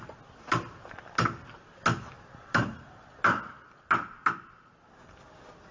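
A regular series of sharp knocks, about three every two seconds, with a quick cluster at the start, stopping about four seconds in.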